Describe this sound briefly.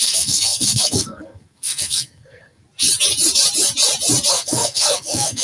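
Gloved hand scrubbing thinned oil paint onto a canvas with quick back-and-forth rubbing strokes. There is a run of strokes, a brief pause, a couple more.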